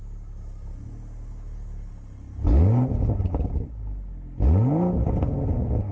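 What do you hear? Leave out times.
Exhaust of a 2022 Toyota Supra GR 3.0's turbocharged inline-six, parked and idling.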